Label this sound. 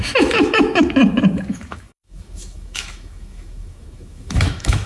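voice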